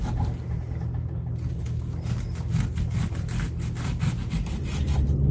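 Chef's knife dicing an onion on a wooden cutting board: a run of light, quick cuts, the blade tapping on the wood again and again.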